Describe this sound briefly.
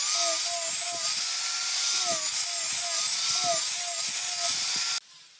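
Angle grinder with a sanding disc sanding the ends of wooden slats: a steady motor whine with a hiss of grit, its pitch dipping each time the disc is pressed into the wood and recovering as it lifts off.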